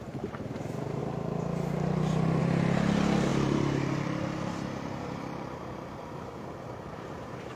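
A motor vehicle passing close by: its engine sound swells, is loudest about three seconds in, then fades away.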